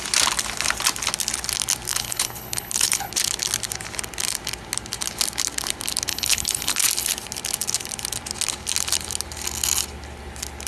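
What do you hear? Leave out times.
Thin clear plastic wrapper of an individually wrapped cracker crinkling and tearing as it is pulled open by hand.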